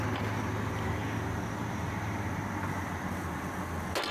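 One shot from a 6mm FN SCAR-L replica BB gun, a spring-cocked single-shot airsoft rifle, about four seconds in: a single sharp crack with a short ringing tail. Before it there is only a steady low background hum.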